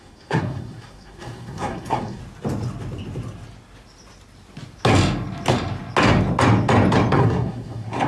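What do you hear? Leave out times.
A wagon wheel being handled and fitted on its axle.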